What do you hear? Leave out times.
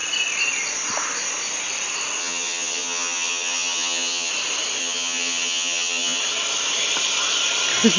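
Rainforest insect chorus.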